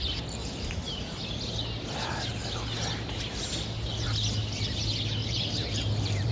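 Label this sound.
bird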